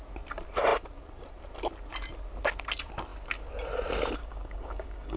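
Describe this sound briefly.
Close-miked eating sounds: slurping sour-spicy glass noodles (suanla fen) and broth, with chewing and many small wet mouth clicks.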